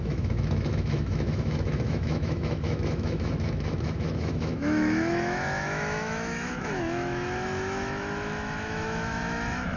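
Modified 4.6-litre three-valve V8 of a 2007 Ford Mustang GT, stroked to 4.9 litres, with aggressive high-lift cams and a full exhaust system. It first idles loudly with a rapid pulsing beat. About four and a half seconds in it accelerates hard, heard from inside the cabin, its pitch climbing, then dropping at an upshift about two seconds later and climbing again.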